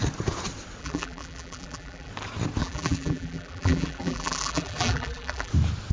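Scattered short knocks and clicks from a camera being handled and moved, with one sharp, loud click about four and a half seconds in.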